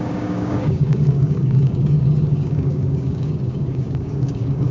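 Passenger car of an inclined mine railway running down its steep track: a steady hum gives way about a second in to a low, even rumble with faint clicks.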